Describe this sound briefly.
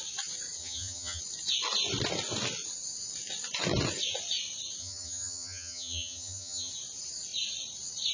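Forest insects.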